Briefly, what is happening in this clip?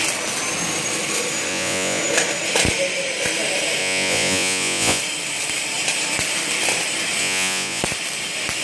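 MIG (GMAW) welding arc running on steel pipe.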